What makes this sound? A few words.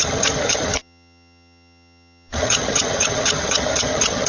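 clock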